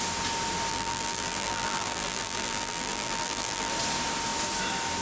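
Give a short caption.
Steady machinery noise of a garment factory floor.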